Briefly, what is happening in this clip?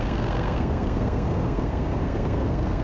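2021 Harley-Davidson Breakout's V-twin running steadily on the road through aftermarket exhaust pipes, with wind rushing over the microphone.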